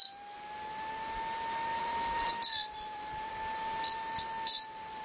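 Homemade mini siren, an old hovercraft motor spinning a chopper against a mismatched 11-hole stator, running at full speed with a steady high-pitched whine. The whine creeps slightly up in pitch and dips briefly about halfway. Short scratching noises come several times, the loudest sounds, about halfway and again in the last second and a half.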